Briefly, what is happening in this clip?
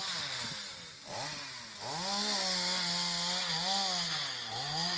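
Stihl MS 250 two-stroke chainsaw with a short bar, cutting a thick tree trunk at full throttle, its pitch dipping and rising as the chain bites into the wood.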